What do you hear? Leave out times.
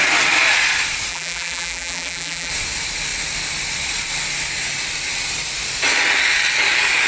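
Fire sprinkler head on a short riser pipe discharging, a steady loud hiss of water spray under system pressure after its heat element was set off with a torch.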